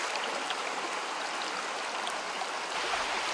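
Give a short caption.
Shallow stream running steadily over rocks and pebbles, a continuous rushing and trickling of water.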